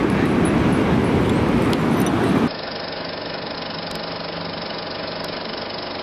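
Surf washing on a sandy beach, loud and steady. About two and a half seconds in it cuts off sharply to a quieter, muffled, steady mechanical whirring and clatter of an old film projector running.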